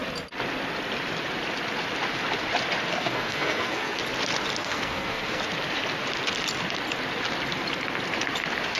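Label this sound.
dog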